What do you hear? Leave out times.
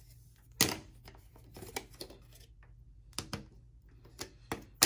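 The metal prongs of a vacuum cleaner's two-prong plug knocking and scraping against a wall outlet and its plastic cover plate as they miss the slots: irregular clicks and taps.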